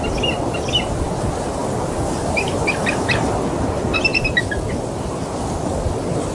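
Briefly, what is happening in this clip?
Small birds chirping.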